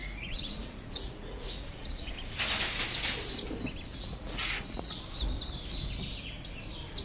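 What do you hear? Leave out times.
Chicks and ducklings peeping.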